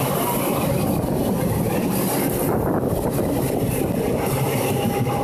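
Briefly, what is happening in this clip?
An Indian Railways express train of blue passenger coaches passing through a station platform at speed, close by. The wheels on the rails make a loud, steady rumble and rattle.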